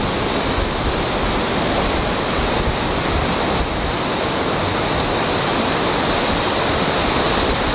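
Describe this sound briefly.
Surf breaking on a sandy beach: a steady, loud rush of waves raised by a typhoon swell.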